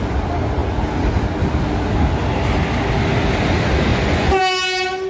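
Passenger train rolling through a station, its wheels and coaches rumbling and clattering loudly on the track. Near the end the rumble drops away abruptly and a single horn blast of about a second sounds.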